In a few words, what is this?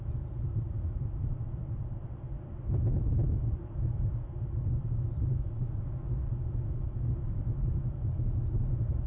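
rumble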